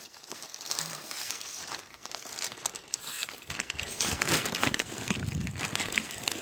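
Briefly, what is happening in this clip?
Paper grape bags rustling and crinkling as bagged bunches are handled and carried.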